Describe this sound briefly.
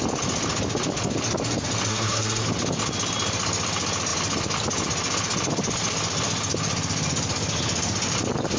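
Steady engine hum of a motor vehicle driving through city street traffic, with a constant wash of road and traffic noise.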